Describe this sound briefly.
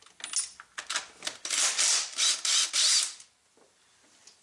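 Craftsman power wrench on a socket extension spinning the 13 mm stud out of a thermostat housing, in two bursts of rapid clicking.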